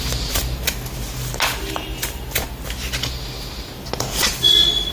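Oracle cards being shuffled and handled: a scatter of soft card snaps and taps, the sharpest about one and a half seconds in.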